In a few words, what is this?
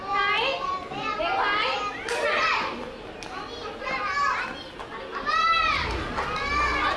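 children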